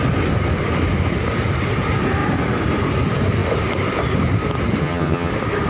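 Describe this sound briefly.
Mumbai suburban electric local train running, heard from its open doorway as another local passes close alongside on the next track: a steady, loud rumble of wheels on rails.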